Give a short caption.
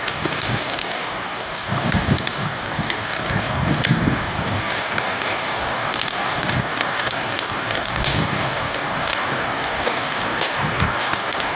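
Open wood campfire crackling, with sharp pops at irregular intervals.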